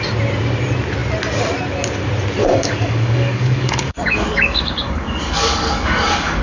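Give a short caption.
Birds chirping and trilling in the background, with short high trills and chirps coming and going over a faint steady hum.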